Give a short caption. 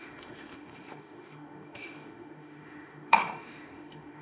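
Blended ginger-garlic paste and its juice pouring into a cloth-lined strainer and dripping through into a steel tumbler, faint and splashy.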